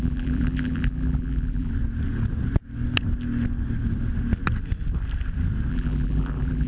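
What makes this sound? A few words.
jet ski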